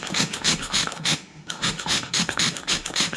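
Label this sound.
carburetor pump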